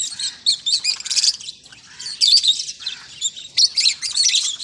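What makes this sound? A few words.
lovebird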